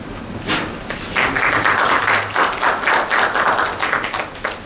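Audience applauding: many hands clapping start about a second in, build quickly, then thin out and fade toward the end.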